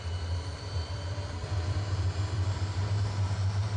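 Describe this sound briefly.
Steady low drone of jet engines heard inside an aircraft cabin.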